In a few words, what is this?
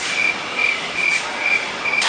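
cricket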